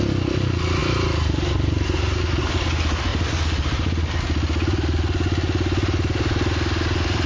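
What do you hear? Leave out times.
Motorcycle engine running steadily at low road speed, a continuous hum amid street traffic.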